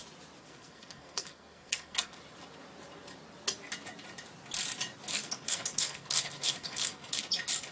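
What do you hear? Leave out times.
Ratchet wrench clicking in quick back-strokes while loosening the cylinder-head bolts of a Koshin engine pump. There are scattered clicks.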